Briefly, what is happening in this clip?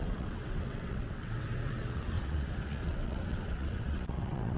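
City street traffic: vehicle engines running close by.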